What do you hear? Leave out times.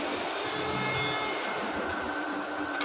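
A CNC stretch forming machine runs with a steady mechanical hum and hiss while its arm units move. A thin high whine comes in over the last part.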